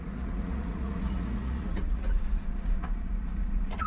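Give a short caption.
JCB 3CX backhoe loader's diesel engine running steadily while working soil.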